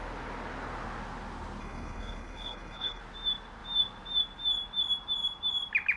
berlin, maybachufer - night bird
night bird aside the street, unimpressed by cars and pedestrians.